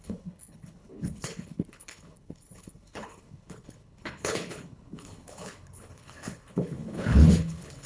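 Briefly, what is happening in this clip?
Hands handling a cardboard box: scattered taps, scrapes and packing tape being picked at.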